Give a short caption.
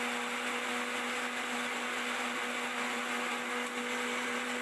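Electric mixer grinder running steadily at full speed, its motor whining at one constant pitch as it blends chopped bitter gourd and tomato with water into juice.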